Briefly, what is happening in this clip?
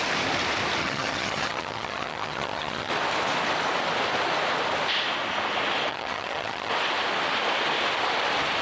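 Wind buffeting the microphone and water rushing past a sailboat's hull as the boat moves under way.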